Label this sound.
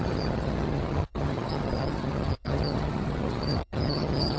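hedgehog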